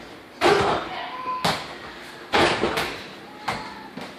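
Over-the-door mini basketball hoop being played: a run of sharp knocks and thuds, about seven in all, as the ball hits the backboard and the door it hangs on and bounces down. The loudest knocks come about half a second in and a little past the middle.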